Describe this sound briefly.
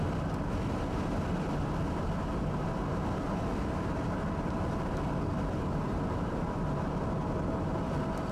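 Steady road and engine noise inside a moving car's cabin, with a faint steady whine.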